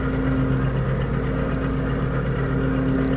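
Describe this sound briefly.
Sound system of a G scale model diesel locomotive.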